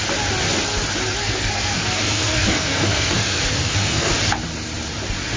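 Chicken pieces sizzling in hot oil in a pot while being stirred with a wooden spatula: a steady hiss that dips suddenly about four and a half seconds in, then picks up again.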